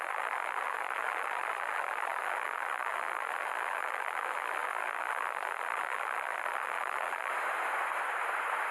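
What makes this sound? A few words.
stream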